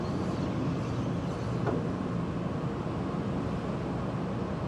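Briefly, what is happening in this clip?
Packhouse bin-handling machinery running steadily: powered roller conveyors moving plastic fruit bins, with scattered clanks and knocks.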